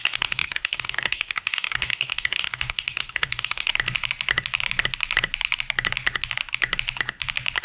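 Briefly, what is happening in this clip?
Fast, continuous typing on a Luminkey60 LX 60% mechanical keyboard with HMX Hyacinth V2U switches on a polypropylene plate in a dampened gummy O-ring mount, giving a clacky keystroke sound.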